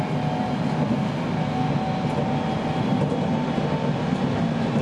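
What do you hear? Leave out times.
Aoimori Railway 701 series electric train accelerating away from a station, heard from inside the rear cab: the motor whine rises slowly in pitch over the rumble of the wheels on the rails, with a few clicks over rail joints.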